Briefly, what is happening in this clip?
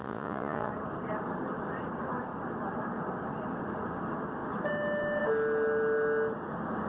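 A São Paulo Metro electric multiple-unit train running through a tunnel, heard from inside the car as a steady loud rumble of wheels on rail.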